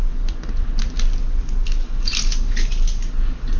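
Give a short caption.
Light clicks and rustles of a Rolex Explorer II on a black strap being handled and buckled onto a wrist, with the steel buckle and case ticking against each other, over a low steady hum.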